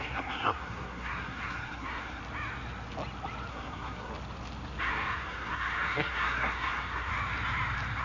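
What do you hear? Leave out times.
A flock of Canada geese calling: many short, overlapping calls in two spells.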